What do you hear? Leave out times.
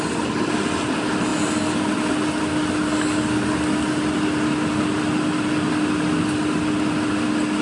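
A machine's steady hum.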